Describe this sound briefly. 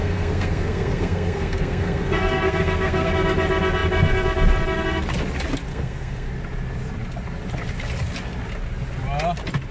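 Toyota Land Cruiser's engine running under load on an off-road course, heard from inside the cabin, its pitch stepping up and down with the throttle.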